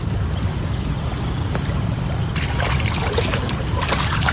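A hooked fish splashing and thrashing at the water's surface as it is reeled in close to the bank. The splashes start about halfway through and come thicker near the end, over a steady low rumble.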